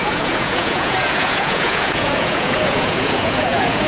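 Steady rushing of a fountain's falling water, with people chattering in the background.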